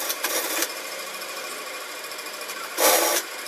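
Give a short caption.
Industrial sewing machine motor running steadily.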